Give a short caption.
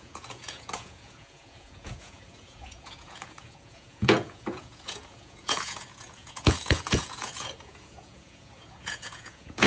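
A Whip Bat swing trainer being handled as it comes out of its nylon drawstring bag: rustling fabric and the clinking and jangling of its metal rings and clips, in irregular bursts with a few sharper clinks.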